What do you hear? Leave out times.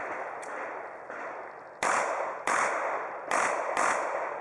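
A revolver fired in rapid strings during an IPSC stage: sharp shots, often in quick pairs, each with a short ringing tail.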